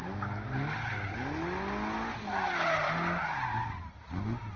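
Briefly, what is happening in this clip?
Striker kit car's 1600cc Vauxhall four-cylinder engine revving up and falling back over and over as it is thrown through tight turns and spins. Its tyres squeal and skid several times.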